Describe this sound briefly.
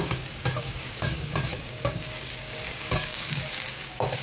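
Diced mushroom, eggplant and zucchini sizzling in oil in a wok while being stirred to brown, the metal ladle scraping and clicking against the wok.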